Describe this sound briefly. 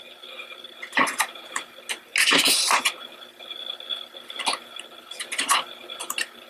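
Pages of a photo book being turned by hand: a run of brief paper rustles and flicks.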